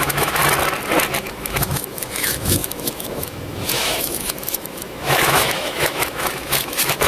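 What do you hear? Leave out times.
Small neodymium magnet balls clicking and rattling against one another as clumps of them are pulled apart and pressed onto a large sculpture of magnet balls. They come in spells of rapid fine clicks with short lulls between.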